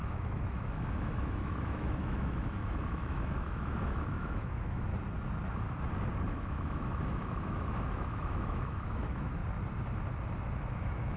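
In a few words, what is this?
motorcycle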